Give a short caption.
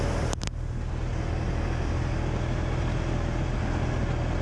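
Off-road buggy's engine running as it drives along dirt tracks, with a heavy low rumble.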